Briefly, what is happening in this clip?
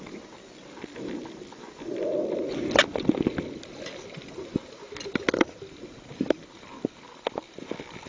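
Muffled underwater sounds of a spearfisherman struggling with a large speared fish: a series of bubbling gurgles.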